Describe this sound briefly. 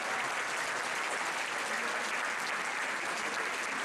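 Theatre audience applauding steadily, a dense even clapping, with a few brief calls rising above it.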